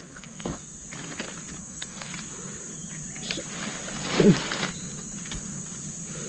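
Forest insects droning in a steady high-pitched chorus, with a few faint knocks and a short low voice-like sound about four seconds in.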